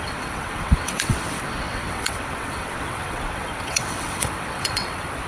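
Handheld lighter clicked again and again at uneven intervals, with a couple of soft knocks about half a second in. The flame is not catching the oil-soaked tissue in the wind. Steady wind hiss runs underneath.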